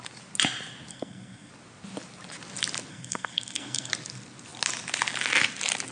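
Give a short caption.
Close-miked eating sounds: crunchy bites and chewing of a fried chicken sandwich and fries, full of irregular sharp crackles and wet mouth clicks.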